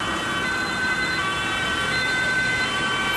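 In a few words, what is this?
ambulance siren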